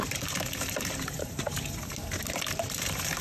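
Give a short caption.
Hands crumbling a block of dry red mud into a basin of water: repeated sharp cracks and snaps of the clay breaking, with crumbs and chunks splashing into the water. A steady low rumble runs underneath.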